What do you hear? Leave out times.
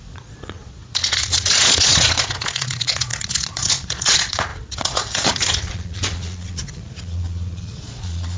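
Foil Yu-Gi-Oh! booster pack wrapper crinkling as it is torn open.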